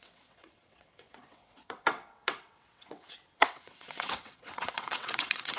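Plastic powder bags crinkling as they are handled and tipped over a glass jar. A few sharp clicks come about one and a half to three and a half seconds in, and the crinkling goes on busily through the second half.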